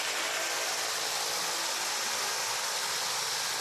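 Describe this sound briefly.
Thrush S2R-T34 crop-duster's PT6A-34 turboprop engine running on the ground.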